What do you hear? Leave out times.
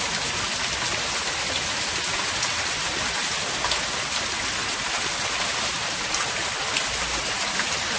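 Soft rain falling on a zinc sheet-metal roof: a steady hiss of rain with many individual drops ticking on the metal.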